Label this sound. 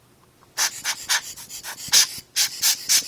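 air blower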